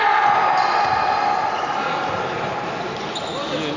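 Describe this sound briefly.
Echoing large-hall ambience: scattered sharp knocks and ringing metallic clanks, with distant voices.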